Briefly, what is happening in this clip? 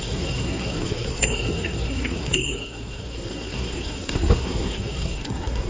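Gravel bike rolling on a gravel track with low tyre rumble, and the rear hub's freewheel buzzing while coasting.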